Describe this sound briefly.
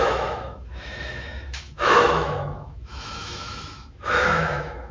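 A person breathing deeply and audibly.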